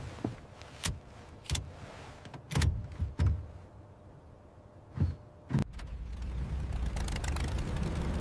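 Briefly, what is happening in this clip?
A string of sharp mechanical clicks and clunks, like latches and switches in a P-51 Mustang's cockpit being worked.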